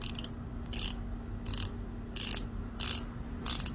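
Rado Captain Cook 42mm's unidirectional matte ceramic dive bezel being turned by hand, ratcheting in about six short runs of clicks, roughly one every two-thirds of a second. The bezel action is a little rattly but very secure.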